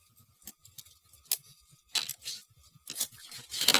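Plastic Gundam model-kit parts clicking and scraping as fingers work a hand part loose: scattered light clicks, louder in the second half, with the loudest just before the end.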